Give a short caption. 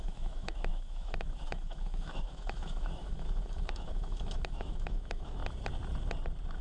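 Mountain bike ridden fast down a dry dirt trail: wind on the microphone and tyres on loose dirt, with the bike rattling and clacking over bumps.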